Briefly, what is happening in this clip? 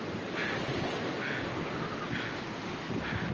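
Steady rushing noise of wind and water.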